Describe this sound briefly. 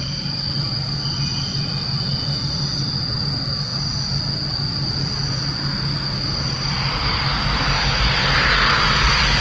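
Shinkansen bullet train passing through the station at high speed.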